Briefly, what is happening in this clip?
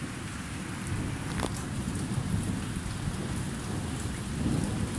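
Steady rain falling, with scattered close drop ticks, under repeated low rolls of thunder that swell and fade several times.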